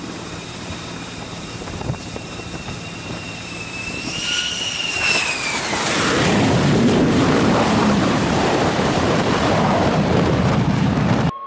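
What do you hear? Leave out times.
F-35C jet engines at high power.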